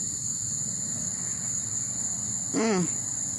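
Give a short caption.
Steady high-pitched chirring of insects in the garden.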